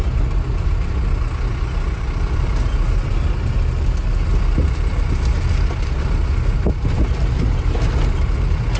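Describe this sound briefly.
Truck engine and road rumble heard inside the cab while driving on a dirt road, with a few short knocks.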